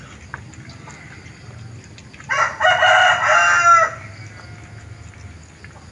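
A rooster crowing once, a call about a second and a half long starting past the middle, well above the low background.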